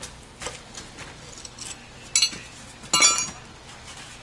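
Two ringing metallic clinks, the louder one about three seconds in, of metal striking hard material, amid light taps and scrapes as a granite curb block is worked into its mortar bed.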